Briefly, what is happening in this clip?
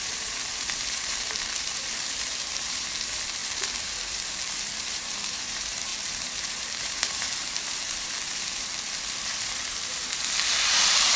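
Prawn masala frying and sizzling in a pan while it is stirred with a spatula.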